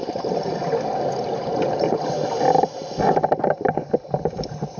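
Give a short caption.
Scuba diver breathing through a regulator, heard underwater.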